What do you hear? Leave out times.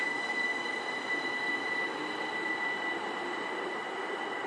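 Stansted Express Class 379 Electrostar electric multiple unit pulling away, its traction motors whining with a pitch that rises as it gathers speed, over a steady high whine and the rumble of wheels on the rails.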